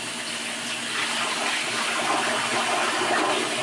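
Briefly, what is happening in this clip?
Irregular clattering and knocking as potatoes and dishes are handled in a kitchen sink.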